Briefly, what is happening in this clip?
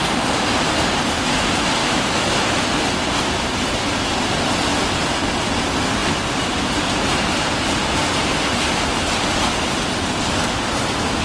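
Freight train of tank wagons rolling past: a steady rumble and hiss of steel wheels on the rails.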